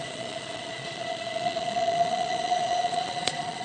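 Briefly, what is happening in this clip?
Class 375 Electrostar electric multiple unit pulling away, its traction motors giving a steady whine that rises slowly in pitch as it accelerates.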